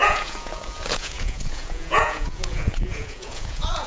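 A dog barking, two short barks about two seconds apart, over a steady low rumble.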